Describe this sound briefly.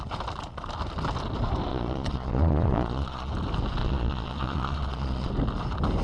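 Downhill mountain bike riding fast over a dirt trail: wind rushing on the microphone over the tyres rolling on dirt, with many short rattles and knocks from the bike over bumps.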